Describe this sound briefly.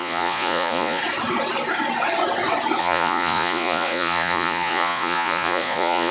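Steady background hum and hiss with no distinct events, like a machine running in a small room.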